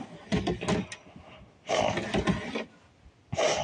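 Small clicks and rattles of a plastic model steam locomotive being handled and set onto the track rails, in a few short bursts.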